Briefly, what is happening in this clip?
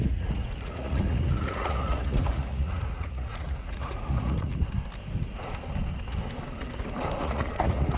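Mountain bike riding fast down a dirt trail: wind buffets the camera microphone over the tyres rolling on dirt, with frequent short knocks and rattles as the bike goes over bumps.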